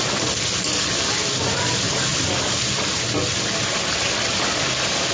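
Onion-and-spice masala with tomato sauce frying in oil in a steel kadai, sizzling steadily as a spatula stirs and scrapes through it. There is one sharp tap about half a second in.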